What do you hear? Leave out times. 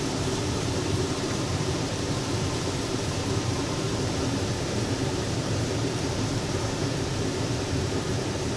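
Yellow chives and scrambled egg sizzling in a frying pan as they are stir-fried with a wooden spatula: a steady hiss with a few light scrapes of the spatula.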